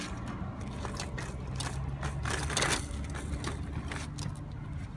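Hard plastic wheels of a toddler's push walker rolling and scraping over a concrete sidewalk, with irregular clicks and a louder grinding scrape about two and a half seconds in. A low steady hum lies underneath.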